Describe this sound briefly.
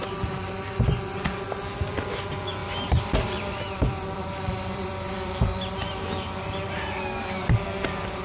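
Heavy medicine balls and a sandbag dropped onto artificial turf: about ten dull thumps at uneven intervals.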